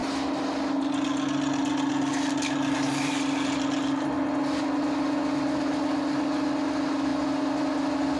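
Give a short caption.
Electric drain-cleaning machine running steadily, its motor spinning a spiral snake cable down a clogged floor drain.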